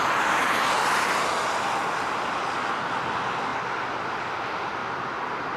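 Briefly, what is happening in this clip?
Steady outdoor noise in strong wind.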